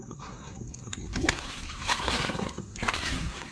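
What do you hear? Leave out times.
Water splashing in repeated irregular bursts as a hooked redfish thrashes at the surface beside a kayak while it is fought in and landed.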